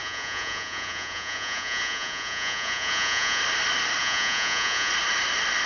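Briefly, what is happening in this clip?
Steady din of a container ship's engine room machinery running, an even noise with a faint hum.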